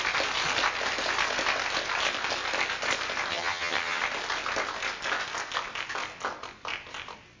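Audience applauding, a dense patter of many hands that thins to a few scattered last claps and stops about seven seconds in.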